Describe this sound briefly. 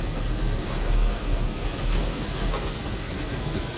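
Canadian Pacific freight train headed by GE AC4400CW and EMD SD40-2 diesel locomotives.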